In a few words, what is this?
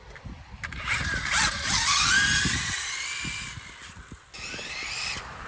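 RC car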